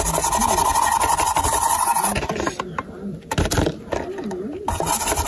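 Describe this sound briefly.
Paintbrush scrubbing pastel chalk onto the side of an HO scale model boxcar.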